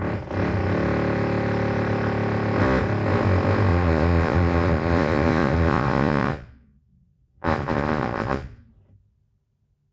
iPhone 12 recording (stereo sound extracted from video) of somebody using a drill on the other side of a not very thick wall.